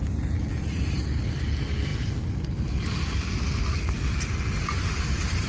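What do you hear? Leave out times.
Filet mignon steaks searing in a very hot cast iron skillet with olive oil, sizzling steadily.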